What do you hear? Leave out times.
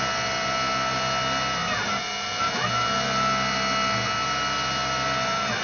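CNC machine's stepper motors whining as they drive the pyrography tip along its path, several steady tones over a low hum.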